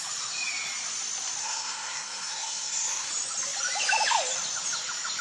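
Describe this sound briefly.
Bird calls.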